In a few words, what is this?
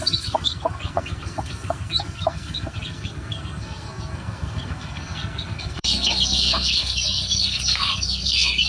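chicks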